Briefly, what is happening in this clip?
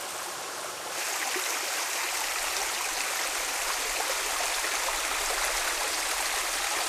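Shallow stream running over stones.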